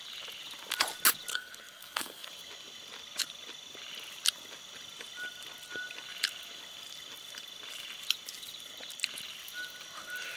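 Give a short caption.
Close-up eating sounds: scattered sharp bites, crunches and mouth clicks as cooked chicken meat is gnawed off the foot and bones. Behind them, a steady night chorus of insects and frogs.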